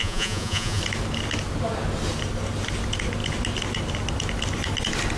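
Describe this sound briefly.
Soft lens brush sweeping over the rear of a Canon 135mm f3.5 FD lens to clear dust, with light scratchy clicks and handling taps.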